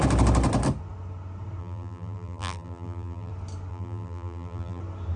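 Cordless driver rattling in a rapid burst of strokes for about a second on a fuel-pump clamp fastener that will not turn any further. Then a single sharp clack, and a fainter one a second later.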